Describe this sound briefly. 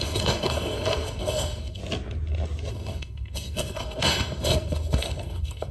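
Plastic DVD case being handled: its hinged disc trays flipped and the case opened, giving scattered sharp clicks and plastic snaps over a soft rustle.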